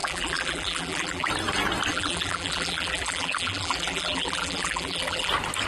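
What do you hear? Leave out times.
Water trickling and splashing over the stones of a small stone garden fountain, a steady patter of fine splashes.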